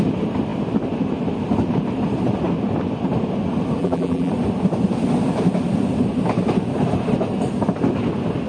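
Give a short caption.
Express passenger train coach running at speed, heard from an open doorway: a loud, steady noise of the wheels on the rails mixed with rushing air, with faint clacks over the rail joints.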